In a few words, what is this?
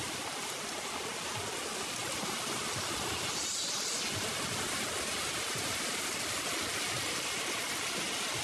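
water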